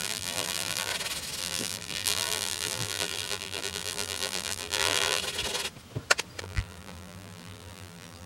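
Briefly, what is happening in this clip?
Hand sanding with 1000-grit sandpaper over feather-fill primer on a 1953 Ford F100's steel cab: a steady rasping rub in long stretches with short pauses between strokes.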